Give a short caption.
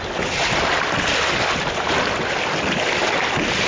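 Sea water splashing and washing against a fishing kayak's hull as it moves across the cove, with wind buffeting the microphone. Irregular small splashes come and go over a steady rush.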